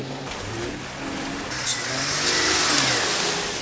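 Lifted Jeep Cherokee XJ engine revving up and down several times as it climbs a rocky dirt trail.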